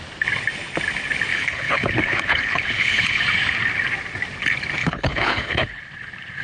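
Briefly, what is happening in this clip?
Underwater sound of scuba divers.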